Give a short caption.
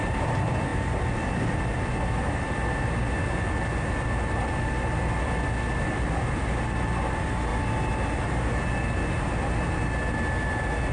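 Nankai 7100 series resistance-control electric train running at steady speed, heard from on board: a constant rumble of wheels on rail with a steady whine held at an even pitch throughout.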